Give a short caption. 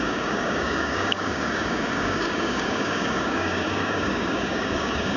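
Portable cassette-gas burner flame running steadily under a cast-iron takoyaki pan, with a few faint ticks from the heating oil. The flame is direct, so the heat is concentrated in the centre cup.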